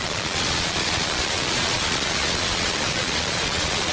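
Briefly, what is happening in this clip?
Steady rush of a tall waterfall in high flow, swollen by winter rain, with the creek running at full force below it.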